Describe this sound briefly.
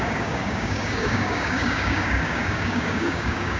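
Busy road traffic: cars, a minibus and a semi-trailer truck driving past at a roundabout.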